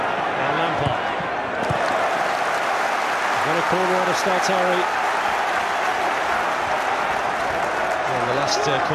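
Football stadium crowd noise, a steady wash of many voices, with a few held shouts rising above it about three and a half seconds in and again near the end.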